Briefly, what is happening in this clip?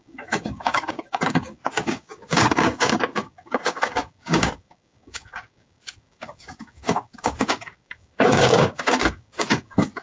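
Irregular plastic clicks, knocks and short scrapes from handling the black plastic three-disc carousel tray of a CD changer and working on it with a screwdriver.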